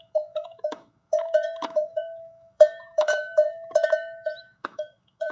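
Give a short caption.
A camel's neck bell clanking in irregular runs of quick strikes as the camel works its head, with a few short pauses. Sharp clicks from the camels chewing bone run through it, a habit the uploader puts down to pica from a lack of salt and minerals.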